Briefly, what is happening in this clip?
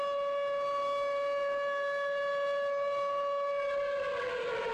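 Civil defence siren wailing for a moment of silence.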